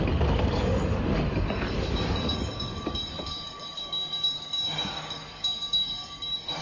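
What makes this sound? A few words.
train carriages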